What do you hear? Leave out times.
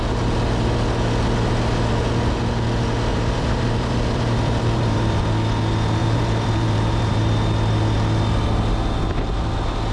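Raj Hamsa X-Air Hanuman ultralight's engine and propeller droning steadily in cruise, heard from the open cockpit with wind rushing past.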